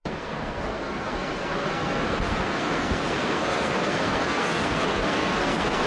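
Ocean surf washing around sea stacks below the cliffs: a steady rushing that grows slowly louder.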